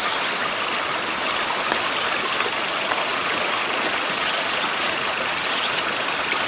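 Night-time insect chorus, likely crickets, making one continuous high-pitched trill.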